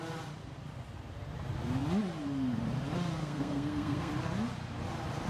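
Motocross bike engine revving hard: the pitch climbs sharply to a peak about two seconds in, drops away, then runs on at a fairly steady pitch.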